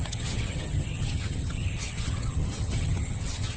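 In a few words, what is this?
outdoor ambience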